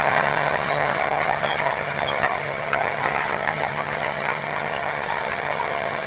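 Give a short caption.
Caterpillar D7G crawler bulldozer's diesel engine running under load as it uproots a tree.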